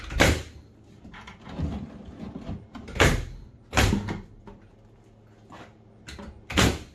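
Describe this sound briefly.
Framing nail gun driving nails into 2x4 framing lumber.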